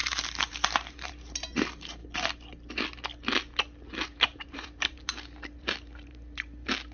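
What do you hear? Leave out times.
Someone crunching and chewing crispy fried rockfish.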